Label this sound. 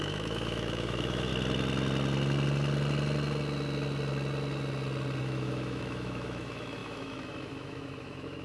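truck engine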